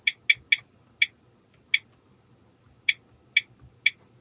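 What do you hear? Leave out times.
Volvo Sensus infotainment touchscreen keyboard clicking as letters are typed: about ten short, high clicks at an uneven typing pace.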